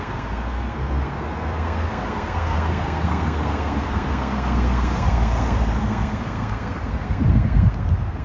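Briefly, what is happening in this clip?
Road traffic going by: cars passing one after another over a steady street background, each swelling and fading.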